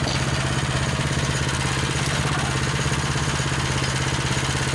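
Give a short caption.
9.5 hp Kohler single-cylinder gasoline engine on a Woodland Mills HM126 portable bandsaw mill, running steadily while the log is set and clamped rather than sawn. A few short, sharp metal knocks from handling the log and clamp sound over it.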